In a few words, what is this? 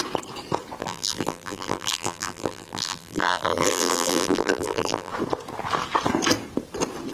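slurping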